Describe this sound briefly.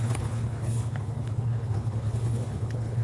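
Wight Light car ferry's engines running as a steady low drone, with a few faint clicks over it.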